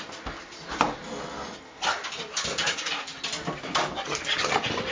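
A French bulldog scrambling about a bathroom in his post-bath frenzy: a dense run of scuffling, rustling noises from about two seconds in, after a sharp knock about a second in.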